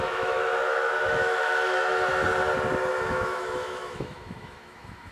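Steam whistle of an 0-6-0 steam locomotive (Essex Terminal Railway #9) blowing one long, steady blast of about four and a half seconds, with several tones sounding together as a chord, cutting off near the end.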